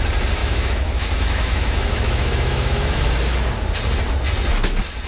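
A 350 V8 in an old bread truck running loud and rough just after firing, with its carburetor primed by hand. About four and a half seconds in it falters and seems to cut out.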